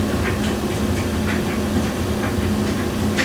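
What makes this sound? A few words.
machine hum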